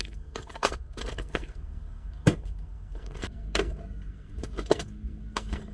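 Makeup items clicking and clattering as a hand rummages through a zip-up makeup bag, one sharp click about two and a half seconds in, over a low steady rumble.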